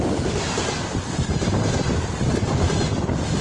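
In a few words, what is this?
passenger train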